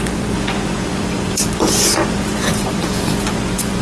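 Small handling noises of craft tools and paper on a desk: a sharp click about one and a half seconds in, then a short rustle of paper, with a few faint ticks afterwards.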